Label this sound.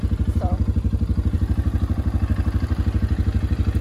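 ATV engine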